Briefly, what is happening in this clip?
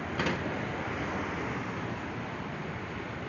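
Street traffic.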